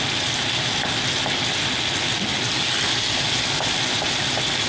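Crumbled ground meat sizzling steadily as it fries in a pan, with a few light clicks as a utensil stirs and breaks it up.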